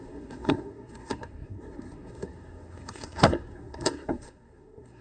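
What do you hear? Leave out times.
Pickup truck's front door being unlatched and opened.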